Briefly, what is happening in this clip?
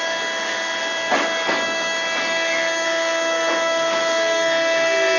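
Thyristor armature chopper of a Tokyo Metro 8000 series train (Mitsubishi-built) heard from directly above the unit, giving off a steady whine of several fixed high tones.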